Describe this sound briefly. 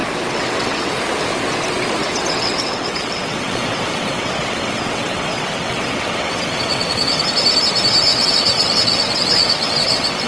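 Azusa River water rushing steadily over its gravel bed.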